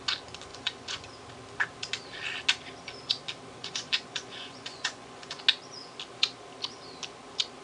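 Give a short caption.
Budgerigar chattering in rapid, irregular runs of sharp clicks and short chirps, a percussive beatbox-like string of sounds the bird has learned by imitating human beatboxers.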